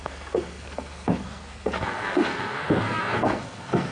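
Footsteps on a floor, about two a second, over the hiss of an old optical film soundtrack. A low hum in the soundtrack stops about two seconds in.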